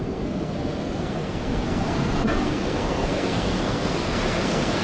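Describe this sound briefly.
Steady rush of a waterfall and stream water running over rock close to the microphone.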